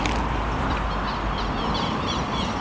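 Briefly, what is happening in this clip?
Steady rumble of highway traffic.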